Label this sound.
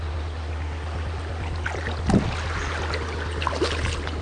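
footsteps in water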